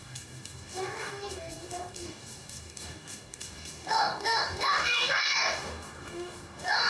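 Young children's voices talking and babbling in short bursts, loudest about three and a half to five and a half seconds in, over a steady low hum.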